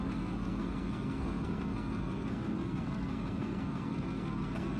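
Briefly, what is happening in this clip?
2008 Ford F350's V8 turbo diesel idling steadily.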